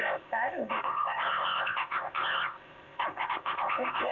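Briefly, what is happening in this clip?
Domestic geese honking, many calls overlapping.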